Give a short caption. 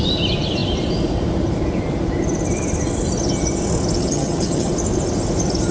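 Outdoor morning ambience.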